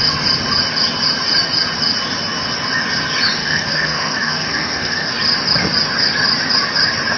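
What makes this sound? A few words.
insects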